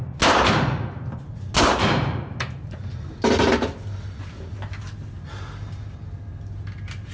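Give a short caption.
Pistol fired in an indoor shooting range.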